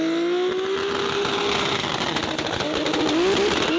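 A sports car's engine under hard acceleration, its pitch climbing steadily for about two seconds. Then come several short, quick rising revs through gear changes, with a rapid crackle from the exhaust.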